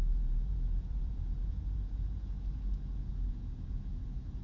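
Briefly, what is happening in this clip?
Steady low rumble of a car driving on a town road, heard from inside the cabin: engine and tyre noise.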